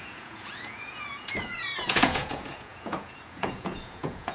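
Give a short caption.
A wooden front door creaking open, with a few sharp knocks.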